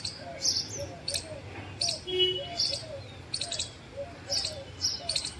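Male house sparrow chirping over and over in short, high chirps, with a fainter, lower note repeating underneath.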